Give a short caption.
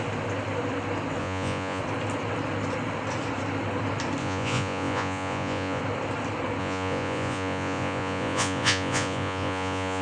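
Spoon stirring a wet yogurt mix of potatoes, onions and chickpeas in a steel bowl, with several sharp clinks of the spoon against the bowl, some in quick pairs and triples, over a steady background hum.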